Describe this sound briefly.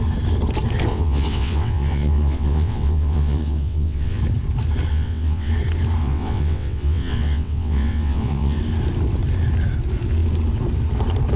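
Bicycle riding fast over a dirt trail: a steady rumble of wind buffeting the handlebar-mounted camera's microphone and tyres rolling on the ground, with scattered knocks and rattles from bumps in the trail.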